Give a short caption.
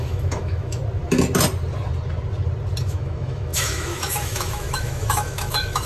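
Beaten egg frying in hot oil in a steel wok, with a metal spoon and spatula clinking and scraping against the metal as it is stirred and scrambled.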